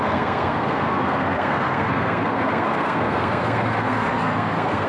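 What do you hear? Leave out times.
Steady road traffic noise.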